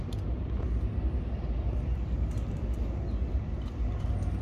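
Steady low rumble of outdoor background noise, with a few faint crunches of a kitten eating dry kibble from a paper plate.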